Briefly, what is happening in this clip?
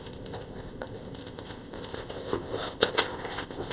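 Ribbon rustling and crinkling as it is pulled from its spool and worked into loops by hand, with a few sharp clicks and knocks of handling.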